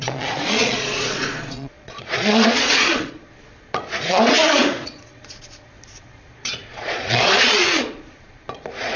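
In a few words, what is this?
veneer saw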